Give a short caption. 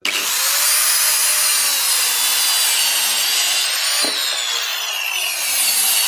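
Mafell KSS300 portable circular saw running and crosscutting a wooden board along its guide track, a loud whine of blade and motor that bends in pitch as it cuts.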